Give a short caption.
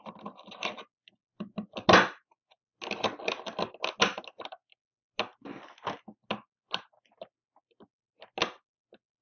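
Small metal parts of a three-lever mortice sashlock being handled and fitted back into the lock case: a run of irregular clicks, taps and short scrapes of steel and brass.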